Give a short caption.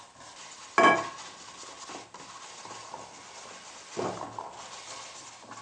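Bristle brush scrubbing a wet, soapy leather knife sheath into a lather.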